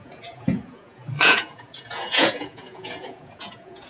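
Trading cards being handled and laid down on a glass countertop: a string of light clicks and card rustles. The sharpest is a crisp snap about one and a half seconds in, and a longer rustle comes a little past the middle.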